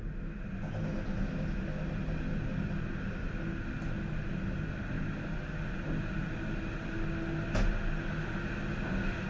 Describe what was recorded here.
recording the elevator sounds, Center of Contemporary Art Torun